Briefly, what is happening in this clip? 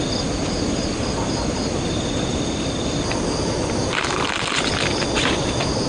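Crickets and other night insects chirping steadily. Three brief crackling handling sounds break in.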